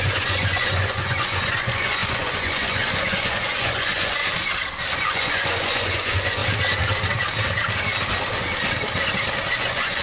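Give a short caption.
Vintage 1970s LEGO 12-volt train motor running steadily as the locomotive pulls its cars around plastic track, a constant mechanical whir over a low hum.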